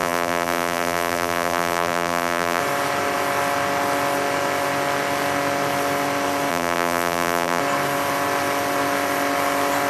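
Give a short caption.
Belt sander running with a steady motor hum.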